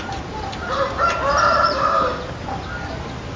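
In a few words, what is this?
animal call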